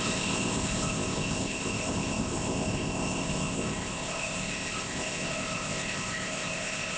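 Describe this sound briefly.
Steady loud whine and rushing noise of jet aircraft on the apron.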